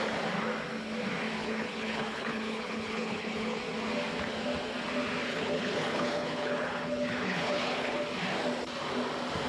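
Canister vacuum cleaner running steadily while its floor nozzle is pushed back and forth over a wooden floor.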